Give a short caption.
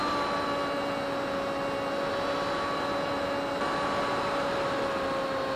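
Small model plane's motor and propeller whining in flight with wind rush, heard from its onboard camera, the pitch stepping down a few times.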